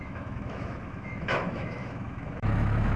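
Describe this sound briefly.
New Holland tractor's diesel engine running at a steady speed, heard from a distance.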